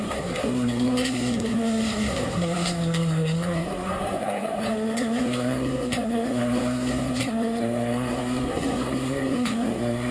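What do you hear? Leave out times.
Renault Clio 3 R3 rally car's 2.0-litre four-cylinder engine, heard from inside the cabin at full stage pace.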